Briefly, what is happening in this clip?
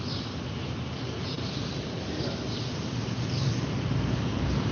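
Outdoor background noise: a low, steady rumble that slowly grows louder.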